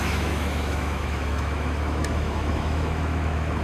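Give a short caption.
City road traffic heard from a moving scooter: a steady mix of engine and road noise.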